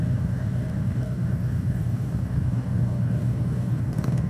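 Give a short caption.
Harley-Davidson Road Glide Limited's Milwaukee-Eight V-twin engine idling steadily while the bike rolls slowly in a queue.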